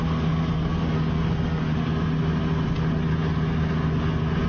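The engine of a road vehicle running steadily, heard from inside the cab, with a constant-pitch drone and road noise while it drives.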